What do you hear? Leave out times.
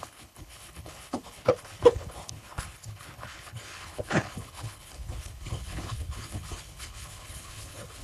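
A towel rubbing over a car's painted door panel as dried polish is wiped off, a soft irregular rubbing with scattered clicks and knocks.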